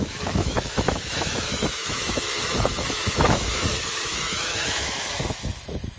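Quadcopter's electric motors and propellers whirring as it hovers low and settles onto the ground, with strong wind buffeting the microphone. The propeller hiss drops away about five and a half seconds in as the motors throttle down.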